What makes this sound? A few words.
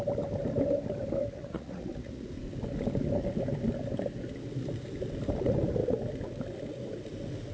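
scuba bubbles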